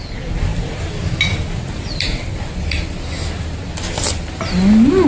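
Eating sounds: a metal spoon clicking a few times against the bowl and teeth as a piece of sour fruit in fish-sauce dip is eaten, then a short hummed 'mm' that rises and falls in pitch near the end.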